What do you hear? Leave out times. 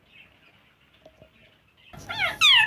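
Ringneck and Alexandrine parakeets squawking.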